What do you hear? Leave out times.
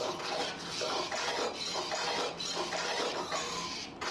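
Servo motors of a Robosen Optimus Prime robot whirring, with short rising and falling whines as it swings its arm through repeated axe-chop moves.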